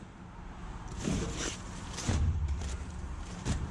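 Flat cardboard mailing boxes rustling and knocking as they are handled, with a sharp knock near the end. A low rumble is heard about two seconds in.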